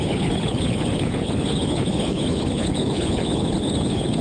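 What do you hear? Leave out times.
Heavy wind buffeting on the microphone of a low-mounted camera on a Nissan GT-R driving at speed, mixed with road noise; a steady, loud rumble.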